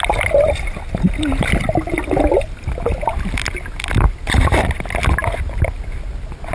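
Sea water sloshing and gurgling, heard muffled from just below the surface, as a dog paddles by. Several sharp splashes or knocks come between about three and a half and five and a half seconds in.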